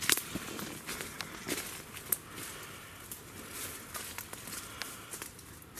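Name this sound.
footsteps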